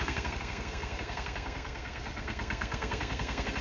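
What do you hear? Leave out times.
Diesel engine of a Preet tractor with a front loader running steadily, its sound swelling and easing several times as the loader works.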